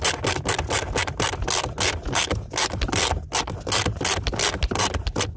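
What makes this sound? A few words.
ratchet wrench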